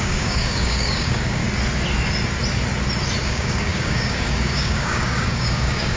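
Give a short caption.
Outdoor ambience: small birds chirping over a steady low rumble.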